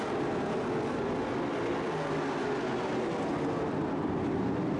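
Engines of dirt-track racing trucks running hard at speed, a loud steady engine noise that holds without a break.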